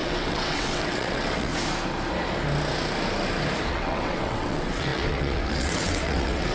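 Handheld percussion massage guns running against patients' backs: a steady motor buzz with a low rumble, a little stronger in the second half.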